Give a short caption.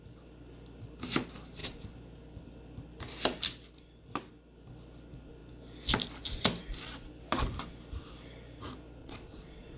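Kitchen knife cutting an English cucumber on a plastic cutting board.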